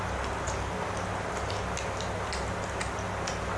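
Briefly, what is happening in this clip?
Eating noodles at a table: chewing.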